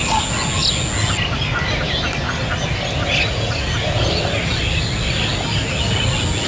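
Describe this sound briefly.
Outdoor pond-side ambience: many small birds chirping, with a few lower calls, over a low steady background rumble.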